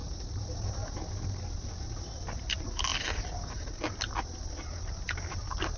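Close-miked eating sounds: wet chewing of a mouthful of rice and pork intestines. From about two and a half seconds in come crisp crunches as a raw red onion is bitten into and chewed.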